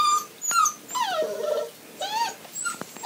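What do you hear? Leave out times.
Puppies whining and yelping.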